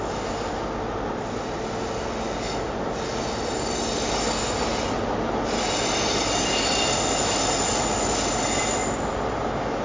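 Train wheels squealing against the rails on curved track, over a steady low rumble. High squeals come and go in several stretches, the longest and loudest from about six to nine seconds in.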